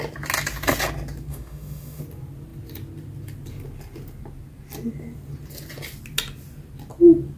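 Flashcards and their paper and plastic wrapping rustling and crinkling as a new pack is opened and handled, in irregular bursts, the busiest about half a second in, with a few light clicks. A short, louder sound comes near the end.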